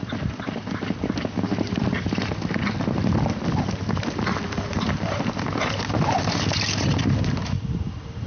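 Horses galloping on loose arena dirt, a dense, uneven clatter of hoofbeats as two roping horses chase a steer, which stops abruptly about seven and a half seconds in.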